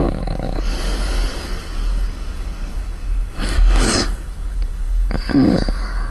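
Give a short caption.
A woman breathing close to the microphone.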